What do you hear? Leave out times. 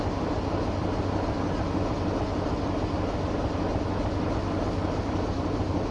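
Diesel-electric shunting locomotive running steadily while a long string of freight wagons rolls slowly along the track.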